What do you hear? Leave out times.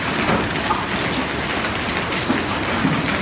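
Rain and hail falling onto stone paving: a steady, dense hiss made of many small sharp hits.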